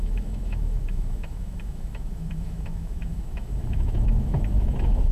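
Car's turn-signal indicator ticking steadily, about three ticks a second, over a low engine rumble that grows louder about four seconds in.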